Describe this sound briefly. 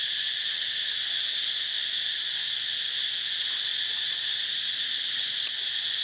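A steady, high-pitched insect chorus, a continuous drone that holds unchanged throughout.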